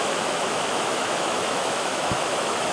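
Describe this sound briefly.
Steady rushing of a shallow river over rocks: white-water rapids running without a break.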